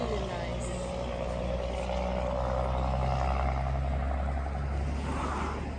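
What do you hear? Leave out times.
Steady low drone of a moving vehicle's engine and road noise.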